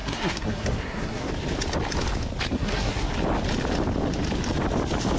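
Rushing wind on the microphone over the rumble of mountain-bike tyres rolling fast on a dirt trail, with frequent small clicks and rattles from the e-bike over the rough ground. The sharpest knock comes a little before the halfway point.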